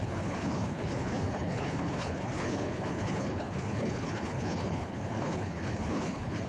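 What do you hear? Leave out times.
Freight train tank cars rolling across a low trestle bridge: a steady rumble of wheels with rapid clickety-clack over the rail joints.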